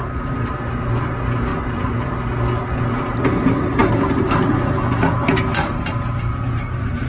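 BLUEROCK electric wire stripping machine running with a steady motor hum. About halfway through, a run of sharp crackles and clicks comes as a paper-taped flat copper strip feeds through its rollers and stripping blades.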